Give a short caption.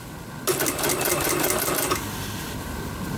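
Industrial lockstitch sewing machine stitching in several short runs with pauses between, the needle's strokes fast and evenly spaced.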